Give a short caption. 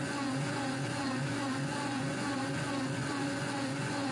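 Countertop blender running to clean itself with soapy water and a splash of vinegar. A few clicks come first.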